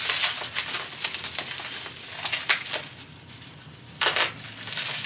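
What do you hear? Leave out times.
Clear plastic packaging crinkling and rustling in the hands as a wristwatch is unwrapped. It comes in uneven bursts with a few sharp clicks.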